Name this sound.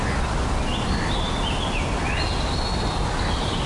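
songbird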